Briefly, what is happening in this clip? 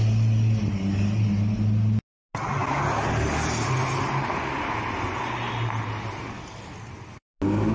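Lamborghini Aventador's V12 engine running at low revs as the car pulls away slowly, a steady deep drone that swells and dips slightly.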